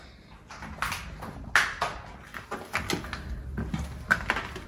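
Irregular footsteps and scuffs on a hard floor, a string of sharp clicks and crunches, the loudest about one and a half seconds in and again near the end.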